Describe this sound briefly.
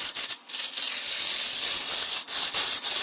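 Wood being worked on a turning lathe.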